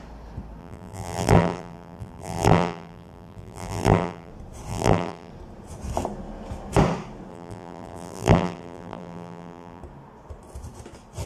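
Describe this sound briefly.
A kitchen knife slicing a raw carrot into rounds, each cut ending in a sharp knock of the blade on a plastic chopping board.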